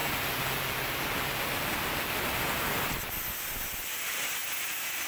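Electric angle grinder with a cutting disc grinding into steel square tubing, a steady hissing grind. After about three seconds the grind eases as the disc lifts off the metal and a thin high whine of the free-spinning disc comes in.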